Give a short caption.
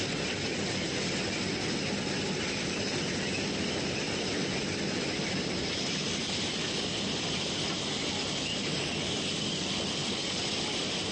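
Railway ballast cleaning machine working on the track: a loud, steady, dense mechanical clatter, with crushed-stone ballast rattling as it spills from the machine's chute.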